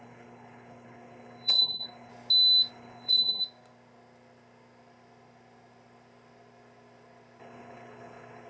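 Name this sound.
air fryer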